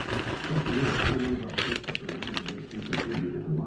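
Crinkling and rustling of a plastic mailer bag and paper being handled and rummaged through, a dense run of quick crackles.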